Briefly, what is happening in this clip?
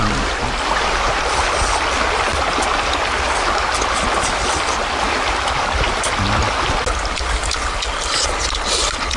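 Shallow rocky stream flowing, a steady even rush of water.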